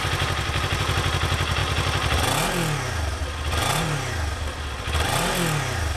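2019 Kawasaki Ninja 400's 399 cc parallel-twin engine idling just after a warm start, then blipped three times, each rev rising and falling about a second and a half apart. Nothing real loud; it sounds about like a sewing machine.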